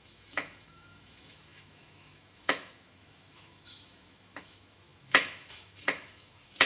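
Kitchen knife slicing meatballs on a wooden cutting board: six sharp knocks of the blade meeting the board, a couple of seconds apart at first, then closer together and louder over the last few seconds.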